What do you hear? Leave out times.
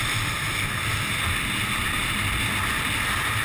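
Skis sliding and scraping over groomed spring snow.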